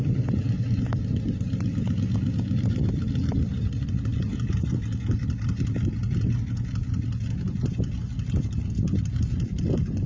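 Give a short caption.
The 350 V8 in a lifted 1988 Jeep Comanche running as the truck drives around, heard from a distance as a steady low exhaust note.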